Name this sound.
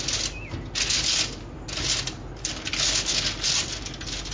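aluminium foil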